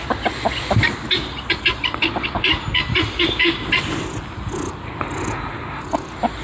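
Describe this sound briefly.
A flock of hens clucking.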